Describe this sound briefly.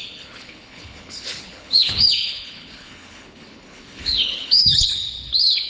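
Domestic chick peeping.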